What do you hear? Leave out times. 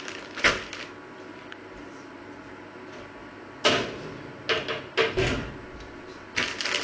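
Plastic bag of frozen mixed vegetables crinkling and rustling as it is handled and slit open with a knife, in irregular crackles with a few sharp knocks.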